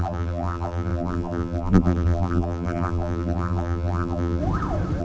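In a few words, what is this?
siren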